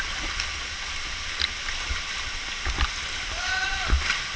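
River water sloshing and splashing around a camera held at the surface among swimmers, with a heavy low churning rumble of water against the microphone and scattered small knocks.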